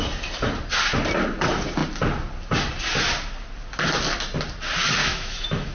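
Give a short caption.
Chunks of broken concrete and plaster rubble dropped by hand into a plastic bucket.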